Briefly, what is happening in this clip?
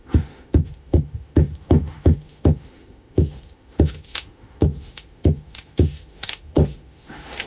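Paper being folded and pressed flat.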